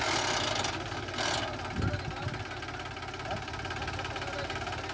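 Mahindra 265 tractor's diesel engine running steadily under heavy load, straining to pull a fully loaded trolley up out of a trench. A loud rushing noise covers the first second and comes back briefly about one and a half seconds in.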